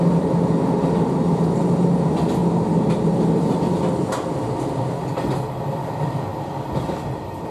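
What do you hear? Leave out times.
Hisatsu Orange Railway HSOR-100 diesel railcar running, heard from inside the train.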